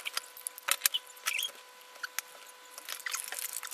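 Shopping items and their packaging being handled: irregular crinkles, taps and clicks of plastic and paper, over a faint steady hum.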